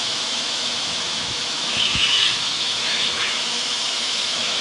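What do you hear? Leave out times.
Wet/dry vacuum cleaner switched on.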